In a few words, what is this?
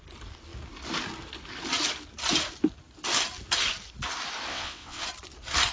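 shovel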